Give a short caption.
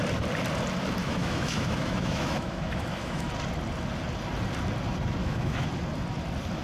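Wind gusting on the microphone over choppy harbour water, a rough steady rush that is heaviest in the low end.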